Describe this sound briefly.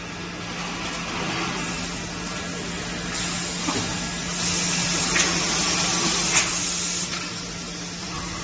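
Short-cycle melamine laminating hot press line running.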